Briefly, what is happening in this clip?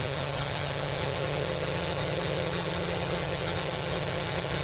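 Electric vibrating motor shaking a steel feeder tray loaded with dirt: a steady hum with an even buzz. Its eccentric counterweights are set to slow the feed, and the owner judges the feed still too slow.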